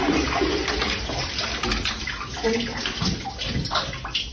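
Hand-cranked well windlass winding its chain onto the wooden drum as a metal bucket of water is hauled up, with water splashing and dripping from the bucket. The sound is fairly quiet, with small clicks over it.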